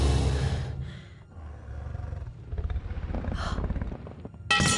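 Large dragon's low, rumbling growl-like breath, loud at first and then dropping to a quieter rumble. A sharp metallic clang rings out near the end.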